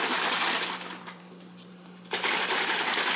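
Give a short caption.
Puppy milk formula being shaken hard in a shaker cup: three spells of rapid rattling and sloshing with short pauses between.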